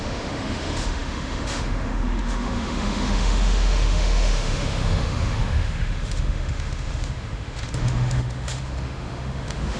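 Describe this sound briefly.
Road traffic on a street.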